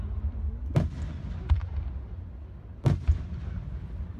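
Aerial fireworks shells bursting: two loud booms about two seconds apart, each followed by a lighter bang, over a steady low rumble.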